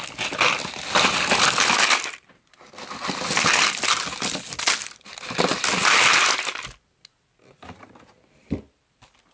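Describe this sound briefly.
Foil and plastic candy wrappers and fun-size packets crinkling and rustling as wrapped candy is tipped out of boxes onto a pile and stirred by hand.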